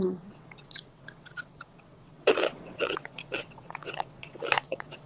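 Crunchy fried macaroni snack being chewed close to the microphone: a run of small, irregular crunches that starts about two seconds in.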